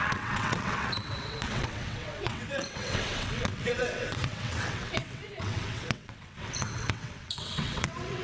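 A basketball dribbled repeatedly on a hardwood gym floor, a run of sharp bounces. Sneakers squeak briefly on the floor a few times.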